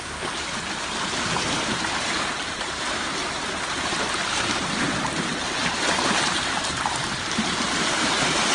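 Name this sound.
waves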